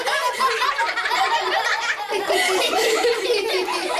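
Several children laughing and giggling together.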